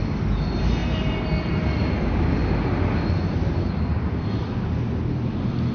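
A steady low rumble of background noise, like distant traffic, with faint thin high tones about half a second in.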